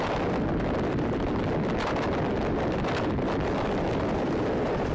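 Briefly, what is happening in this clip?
Loud, steady wind blast buffeting the microphone of a small open-cockpit light aircraft in flight, with its engine running underneath.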